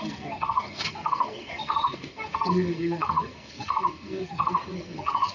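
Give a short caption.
A bird calling.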